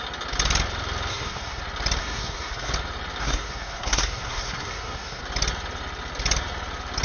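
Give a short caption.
A small engine running steadily, the running sound of a toy tractor as it drives along.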